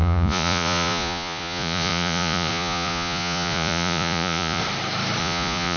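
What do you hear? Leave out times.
Forklift engine running steadily while it pushes a heavy load.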